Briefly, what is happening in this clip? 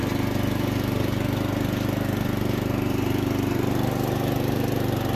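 A 1998 Murray 12.5 hp riding mower's engine running steadily under load as the mower drives.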